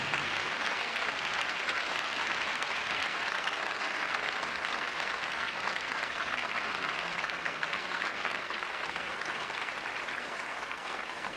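A large studio audience applauding, the clapping dying away near the end.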